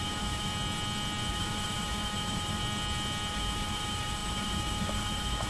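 Steady electrical hum with several fixed high-pitched tones over a constant hiss, unchanging throughout.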